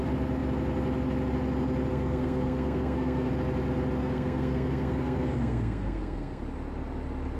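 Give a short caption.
Renault Premium diesel truck engine idling.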